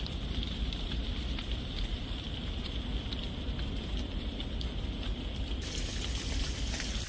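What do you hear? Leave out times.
Rain falling steadily in forest.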